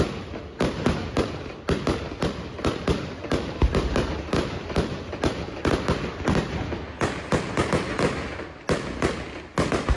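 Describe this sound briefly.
Fireworks display.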